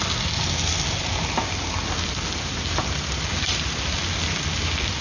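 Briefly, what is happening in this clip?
Eggs and onion masala sizzling in a pan as the eggs are turned over with a silicone spatula, a steady soft frying hiss that slowly fades.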